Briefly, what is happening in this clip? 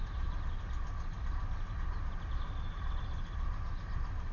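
A steady low rumble with a faint even hum under it.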